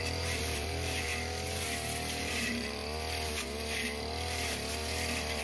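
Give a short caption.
Two-stroke 328 brush cutter engine running at high speed, its pitch wavering up and down as the metal blade is swung through thick, tall dry grass. The grass makes frequent brief swishes and cracks as it is cut.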